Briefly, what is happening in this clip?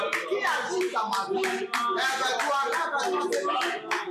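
Hand claps at an irregular, quick pace over voices praying aloud.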